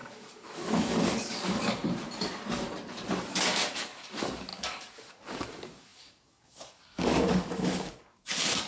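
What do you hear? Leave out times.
Papers, exercise books and a cardboard box being handled and dropped onto a pile: irregular rustling and shuffling broken by several sharp knocks.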